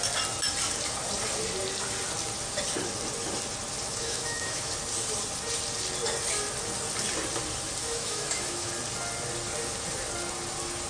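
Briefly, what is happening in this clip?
Diced wagyu beef and eggs sizzling steadily on a steel teppanyaki griddle. The chef's spatula and knife click and scrape against the hot plate many times.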